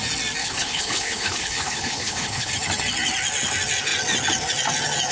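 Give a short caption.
WPL D12 RC mini truck's small electric motor and geared drivetrain whirring steadily as it drives over a wet deck, with scattered light clicks and ticks.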